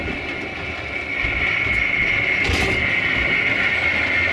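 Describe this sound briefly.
Model railway A4 locomotive hauling a rake of six or seven coaches round the layout: a steady whirring of motor and wheels on the track.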